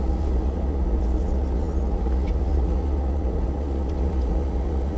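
Mercedes-Benz GL-Class SUV driving over a rough dirt off-road track, heard from inside the cabin: a steady low rumble of engine, drivetrain and tyres on the uneven ground.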